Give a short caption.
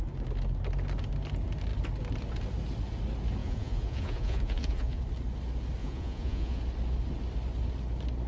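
Cabin sound of a car driving on wet streets in the rain: a steady low rumble of engine and tyres, rain hitting the windshield, and a few scattered sharp ticks.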